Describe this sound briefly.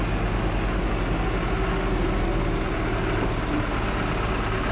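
Excavator's diesel engine running steadily as it digs and loads earth.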